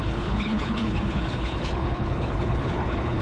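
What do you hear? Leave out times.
Oliver 77 tractor's six-cylinder engine idling steadily, heard from on the tractor.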